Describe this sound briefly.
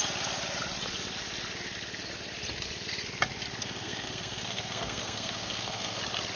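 Gold Fox trommel washing gravel: a steady rush of water spraying and splashing through the turning barrel, with a faint low hum beneath and a few sharp clicks of rocks knocking inside.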